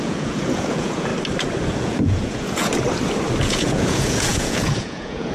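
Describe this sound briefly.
Kayak paddling on a river: paddle strokes splashing and running water throughout.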